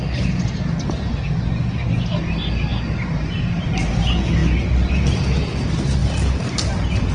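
Small birds chirping in short, scattered calls, over a steady low rumble.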